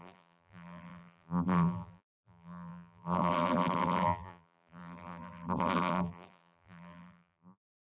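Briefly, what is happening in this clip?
Lion roaring in a series.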